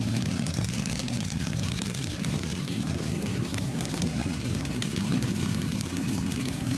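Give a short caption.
Wood fire burning in a stove: a steady low rush with scattered small crackles and pops throughout, and one sharper pop late on.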